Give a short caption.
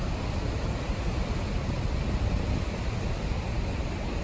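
Steady roar of rushing water from the Niagara River rapids and the Horseshoe Falls, with wind rumbling on the microphone.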